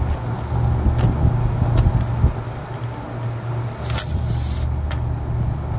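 Refrigeration condensing unit running with a steady low hum, its compressor back on a new contactor. Over it come a few sharp clicks and, about four seconds in, a short rattle, as the old burnt three-pole contactor is taken apart by hand.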